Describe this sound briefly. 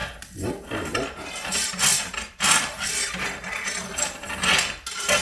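A thin metal bar scraped and jabbed back and forth inside a bored hole in hex stock, breaking up the metal chips packed in it, in irregular scraping strokes.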